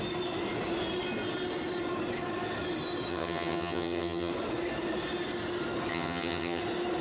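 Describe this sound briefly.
Intermodal freight train's container and trailer cars rolling past, a steady rumble of steel wheels on rail with a continuous tone held over it.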